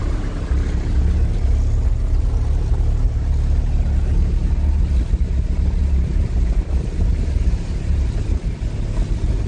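Camper van driving slowly over a wooden plank bridge, heard from inside the cab: a loud, steady low rumble of engine and tyres on the planks.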